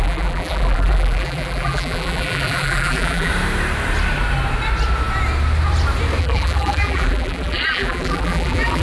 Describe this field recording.
Traffic Sound, Walking in the alley